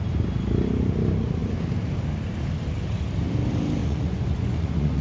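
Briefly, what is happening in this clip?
Busy city road traffic, cars and motorcycles running past in a steady rumble.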